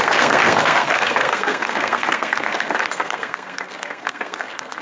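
Audience applause, dense at first and thinning to scattered claps near the end.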